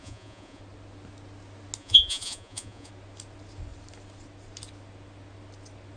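Hard plastic action figure handled and turned in the hands: a quick cluster of clicks and taps about one and a half seconds in, then a few light ticks.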